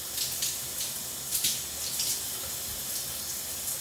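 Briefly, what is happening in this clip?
Shower running: a steady hiss of water spray.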